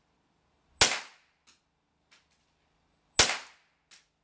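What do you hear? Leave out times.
Ruger 10/22 semi-automatic .22 rimfire rifle firing single shots.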